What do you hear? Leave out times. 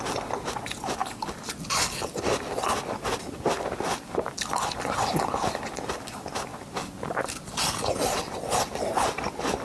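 Ice being bitten and chewed close to a clip-on microphone.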